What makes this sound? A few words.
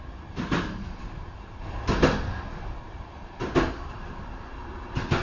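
train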